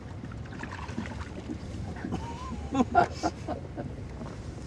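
Steady wind and water noise around a small fishing boat on open water, with a short cluster of brief knocks and voice-like sounds about three seconds in.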